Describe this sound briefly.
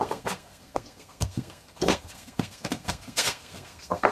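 Dough scraper knocking and scraping on a floured wooden workbench while soft dough is cut, pressed and patted into pieces by hand.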